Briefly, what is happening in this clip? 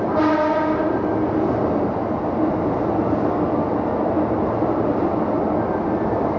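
Loud steady train and station noise from an E257 series 500 electric limited-express train standing at the platform.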